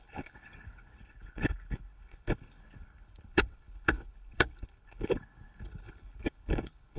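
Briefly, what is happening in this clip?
Scuba diver breathing through a regulator underwater: each inhalation hisses and each exhalation bursts out as bubbles, in a slow repeating rhythm.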